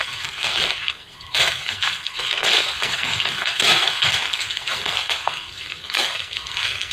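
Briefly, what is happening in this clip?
Footsteps crunching and rustling through dry leaf litter and undergrowth.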